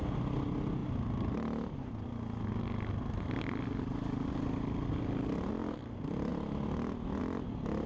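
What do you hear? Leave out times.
KTM 450 EXC single-cylinder four-stroke enduro engine under way, its revs rising and falling again and again with the throttle and gear changes, with knocks and rattles from the bike over rough ground.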